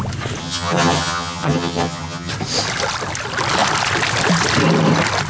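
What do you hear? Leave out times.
Water sloshing and splashing beside an aluminium boat as a hooked lake sturgeon is fought at the surface.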